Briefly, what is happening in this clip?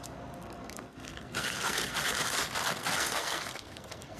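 A kraft-paper gift bag being handled and pulled open: scattered small crinkles and clicks of paper.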